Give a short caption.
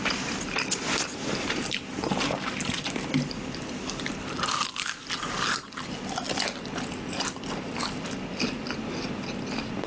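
Close-miked chewing of battered sweet and sour shrimp, with irregular crunches and crackles as the fried glutinous-rice batter breaks. The batter has gone somewhat soggy from humid, rainy weather, so it is less crisp than usual.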